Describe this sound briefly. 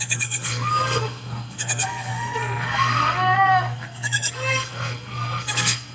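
Nigerian Dwarf goats, a doe with her newborn kids, making short bleats and calls, with chickens clucking in the background over a steady low hum.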